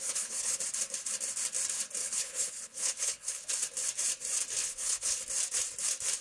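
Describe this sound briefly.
Soot and burnt tar being scraped out of a stovepipe in quick back-and-forth strokes.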